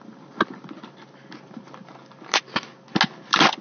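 Small items clicking and knocking as they tumble out of a backpack being emptied: one faint click early on, then a cluster of sharper knocks in the second half.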